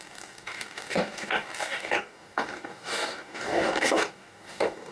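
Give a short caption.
Clear plastic packaging wrap crinkling and rustling as it is handled and pulled from a cardboard box, with light knocks of the cardboard.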